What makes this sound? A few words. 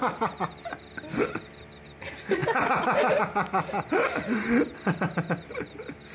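laughter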